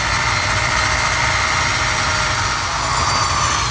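Corded drill spinning a wire cup brush against a steel trailer hitch to scrub off loose rust. It makes a steady whirring hiss with a high whine, and the pitch shifts briefly near the end.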